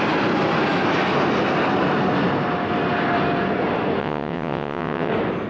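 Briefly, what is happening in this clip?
Airliner jet engines at takeoff power. First an Airbus A320 runs on the runway.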